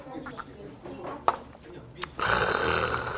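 A man's loud, raspy exhale lasting just over a second, the breath let out after downing a shot of soju, preceded by two sharp clicks.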